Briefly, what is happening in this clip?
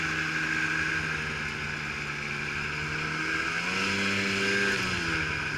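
Two-stroke mountain snowmobile riding through deep powder, its engine note rising and falling with the throttle.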